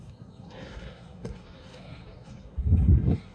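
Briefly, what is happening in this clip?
Handling noise on a phone's microphone.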